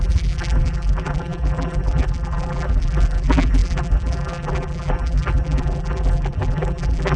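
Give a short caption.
Steady wind rumble on the microphone of a mast-mounted action camera while windsurfing.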